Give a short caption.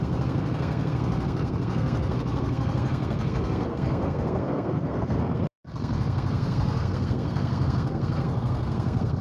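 Small fishing boat's inboard engine running steadily under way, a constant low drone over the rush of water and wind.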